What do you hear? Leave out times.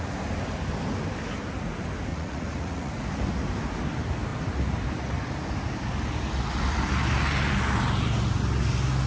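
A heavy vehicle passing close by.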